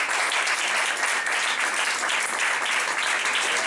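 Audience applauding steadily: dense, even hand-clapping with no break.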